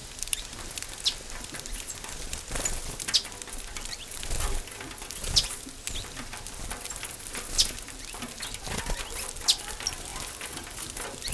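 Scattered short, high chirps from a flock of saffron finches feeding on grain at a platform feeder, with a few soft low bumps in between.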